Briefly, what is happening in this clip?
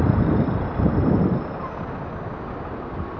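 Wind buffeting the camera's microphone over passing traffic noise while riding in traffic.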